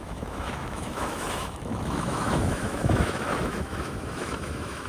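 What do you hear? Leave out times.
Wind buffeting the microphone during a fast downhill run, over the hiss and scrape of edges sliding on groomed snow, swelling briefly with each turn.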